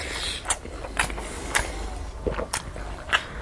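A person chewing a mouthful of fried egg, with scattered wet mouth clicks and smacks. Near the end comes a sip from a glass of juice.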